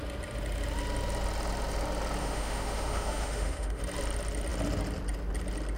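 JACK industrial single-needle lockstitch sewing machine stitching cloth. It picks up just after the start and runs steadily, with a thin high whine over its mechanical clatter.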